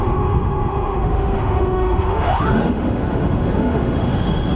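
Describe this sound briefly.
Electric motor and propeller of an Apprentice S 15e RC trainer plane whining in flight over a dense rush of airflow.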